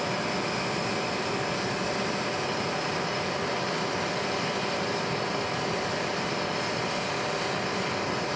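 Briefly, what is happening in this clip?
Propane hand torch burning with a steady rush, its flame played on a cast aluminum part being heated for soldering, with a propane camp-stove burner running beneath.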